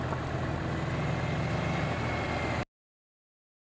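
A vehicle engine running steadily with driving and wind noise, its low hum stepping up slightly about half a second in. The sound cuts off suddenly about two and a half seconds in.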